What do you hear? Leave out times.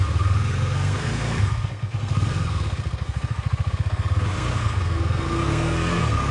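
KTM Duke 250 single-cylinder engine running as the motorcycle is ridden slowly.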